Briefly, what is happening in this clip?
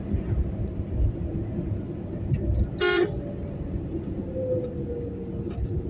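Car driving on a road, heard from inside the cabin: a steady low engine and tyre rumble.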